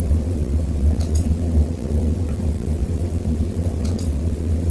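Low steady rumble of background noise, with a few faint clicks about a second in and again near the end.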